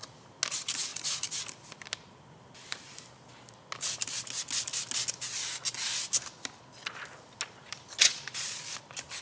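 Hands handling a paint protection film piece: rustling and rubbing in irregular spells, with a few sharp crackles.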